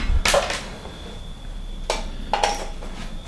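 Light handling noise: a few faint clicks and knocks of small hard objects being moved about on a work table, two close together near the start and a few more in the second half.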